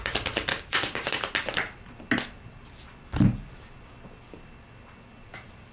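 A tarot deck being shuffled by hand: a quick run of crisp card clicks for about the first two seconds. Then a small knock and, about three and a half seconds in, a heavier thump, the loudest sound.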